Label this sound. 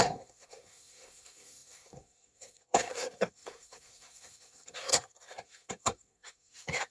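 spray can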